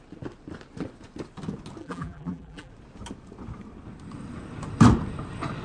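Scattered knocks and clatter, then a loud slam about four and a half seconds in as the steel wicket door set in the fire station's sectional garage door swings shut. A steady mechanical hum builds toward the end.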